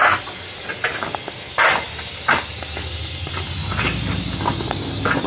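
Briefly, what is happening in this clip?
A few scattered sharp knocks and clicks.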